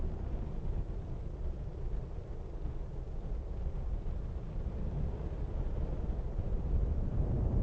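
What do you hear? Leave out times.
Wind buffeting the microphone over a steady low rumble of a moving vehicle, recorded from a car driving alongside a camel race track.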